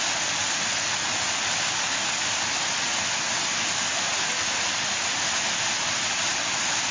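Waterfall cascading over rocks: a steady, even rush of white water that does not change.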